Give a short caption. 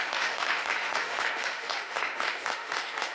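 Audience applauding a speaker's welcome.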